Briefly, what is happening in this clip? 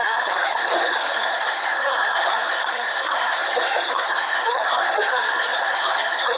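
Shallow river current over a cobble bed heard underwater through hydrophones: a steady rushing hiss dense with tiny pops and ticks, with no deep rumble.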